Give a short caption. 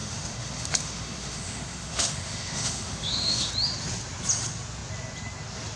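Outdoor ambience on a forest floor.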